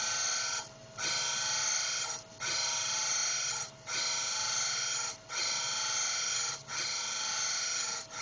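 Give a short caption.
Cam grinder's abrasive wheel grinding a lobe of a SOHC VTEC camshaft on the rough hogging cut: a harsh grinding hiss in repeated passes.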